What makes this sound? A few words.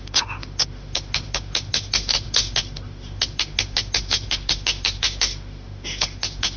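hand tool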